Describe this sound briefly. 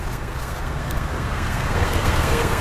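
Street traffic with a motor vehicle passing close.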